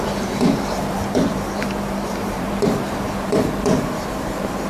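Marker pen writing on a whiteboard: about five short, sharp taps and clicks at uneven intervals as the tip strikes and moves across the board.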